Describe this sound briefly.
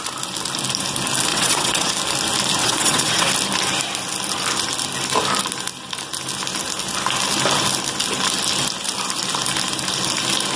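Chopped carrots, green peas and beans sizzling steadily in melted butter in an aluminium pressure cooker.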